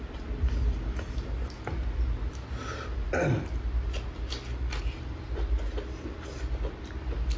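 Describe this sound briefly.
A person eating by hand: close-up chewing and mouth smacking with many small clicks.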